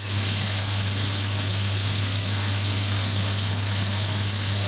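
Marinated lamb chops sizzling on a hot ridged cast-iron grill pan: a steady loud hiss, with a steady low hum underneath.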